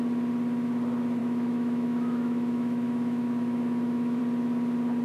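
A steady low hum at one unchanging pitch.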